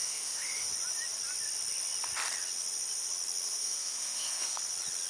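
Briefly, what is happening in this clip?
Steady high-pitched drone of insects with scattered short chirps throughout, and a few footsteps and brushes through the grass.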